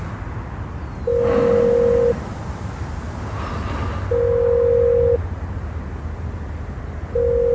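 Telephone ringback tone: a steady single-pitched beep about a second long, repeating every three seconds, three times, while a call waits to be answered.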